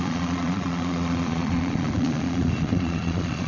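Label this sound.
combine harvester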